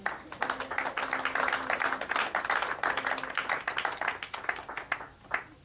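Applause from a small audience: many separate hand claps that thin out and stop shortly before the end.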